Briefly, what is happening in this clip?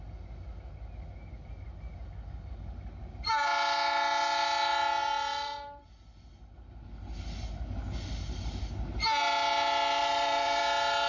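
G22U diesel locomotive approaching, a low engine rumble slowly growing louder, broken by three blasts of its multi-tone air horn.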